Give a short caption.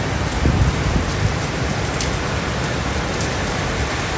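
Heavy driving rain pouring steadily.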